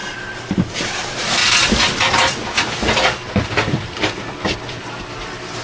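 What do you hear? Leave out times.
Irregular knocking, clattering and rubbing of things being handled.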